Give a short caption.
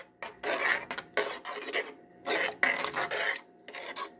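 A spoon stirring thick chili meat sauce in a cooking pot, scraping and knocking against the pot in uneven bursts.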